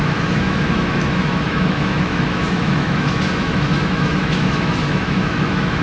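Steady low mechanical hum of room background noise, even throughout, with no speech.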